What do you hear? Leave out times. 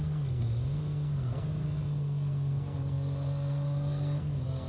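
Triumph Street Triple 765R's inline three-cylinder engine through an SC Project SC1-R titanium exhaust, heard onboard with no wind noise. The note eases down, holds steady.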